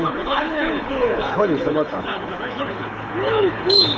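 Several men's voices talking and calling out over one another: spectator chatter, without one clear speaker.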